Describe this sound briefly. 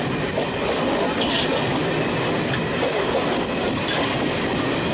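A diesel-hauled passenger express passes close by on the adjacent track.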